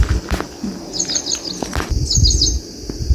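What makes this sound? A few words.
bird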